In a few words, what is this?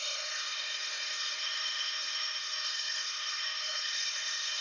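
rotary tool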